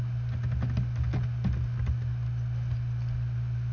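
Typing on a computer keyboard: a quick run of key clicks over the first two seconds or so, then it stops. A steady low electrical hum runs underneath.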